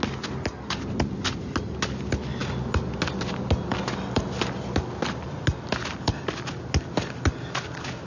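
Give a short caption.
Size-four football being juggled on the feet.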